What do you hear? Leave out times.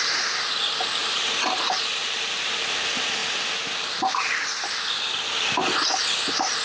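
Stir-fry sizzling in a steel wok as fish and vegetables are tossed.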